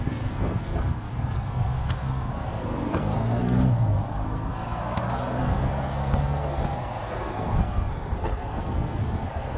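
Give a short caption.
Motocross bike engine running at low revs as the bike is ridden slowly.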